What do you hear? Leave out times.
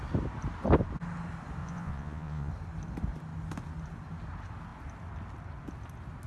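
Footsteps walking on gritty pavement, a run of short uneven scuffs and taps over a low rumble of wind on the microphone.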